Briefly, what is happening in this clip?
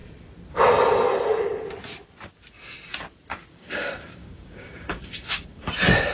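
A man's breathing as he recovers between push-up sets.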